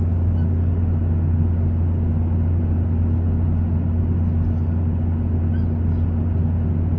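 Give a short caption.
Airliner cabin noise in cruise: a steady low drone of engine and airflow, heard inside the passenger cabin.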